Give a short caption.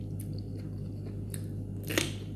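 Close-up eating sounds: crisp crunches of raw green bell pepper being bitten and chewed, scattered through the whole stretch.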